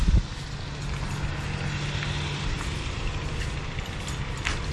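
A boat engine running at a steady pitch, with wind on the microphone. There is a brief low thump right at the start.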